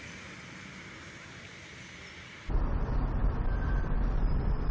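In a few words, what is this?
car horn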